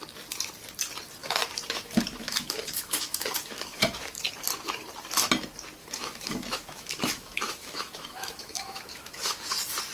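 Close-up eating sounds of crispy pata, deep-fried pork knuckle: several people biting, crunching and chewing the crispy skin and meat, with many short, sharp clicks and smacks throughout.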